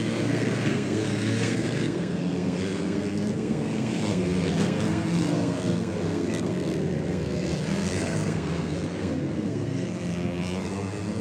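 Several small racing motorcycles running at high revs, their engine notes overlapping and rising and falling as they pass through the corners.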